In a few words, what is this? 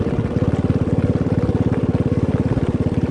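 motorcycle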